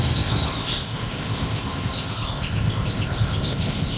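Birds chirping outdoors: many short, high calls in quick succession over a steady high-pitched note.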